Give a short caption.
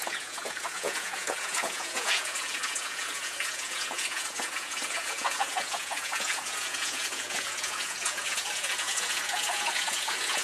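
Chickens clucking from a garden pen, with a few short bird chirps and scattered knocks of footsteps over a steady outdoor hiss.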